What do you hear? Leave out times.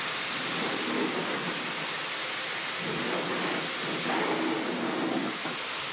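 High-velocity pet dryer blasting air through its hose and nozzle over a wet dog's coat: a loud, steady rush of air with a steady high whine from the motor. The air sound shifts as the nozzle moves over the dog.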